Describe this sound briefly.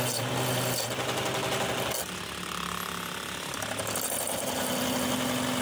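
Metal lathe running with a steel shaft spinning in it: a steady motor hum under a dense mechanical clatter.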